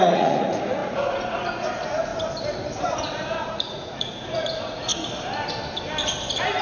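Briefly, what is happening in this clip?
Live basketball game sound on a hardwood court: a ball being dribbled and bouncing, with players and spectators shouting and calling out. Short squeaking glides, typical of sneakers on the floor, come through at times.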